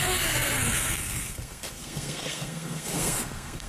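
Camera-microphone handling noise as the camera is picked up and moved: a low rumble throughout, with a loud rubbing rustle over the first second and a half that then eases.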